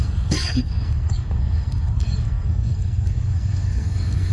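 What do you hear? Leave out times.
Wind buffeting a phone microphone: a steady low rumble.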